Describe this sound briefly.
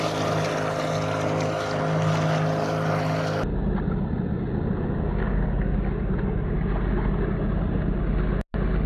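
Engine of a small motorised outrigger boat running steadily at cruising speed, a constant droning hum.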